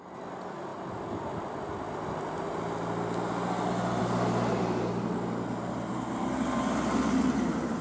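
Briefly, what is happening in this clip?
A fire-service motorcycle accelerates away and rides off.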